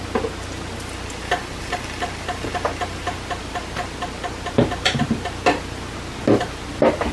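Pan of water boiling with bagels in it: irregular pops and clicks, faint at first, with several louder clicks in the second half.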